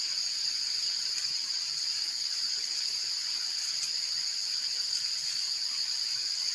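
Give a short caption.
A steady, high-pitched chorus of insects droning without a break.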